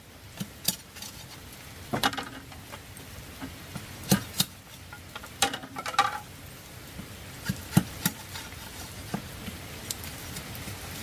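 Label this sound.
machete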